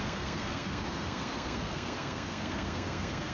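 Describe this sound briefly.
Rough ocean surf breaking and churning over a rocky shore: a steady rush of water with no separate crashes standing out.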